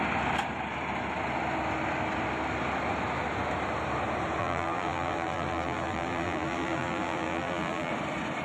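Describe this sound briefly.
Changfa CF608 half-feed tracked rice combine harvester running steadily under load, its engine and harvesting machinery blending into one loud mechanical noise.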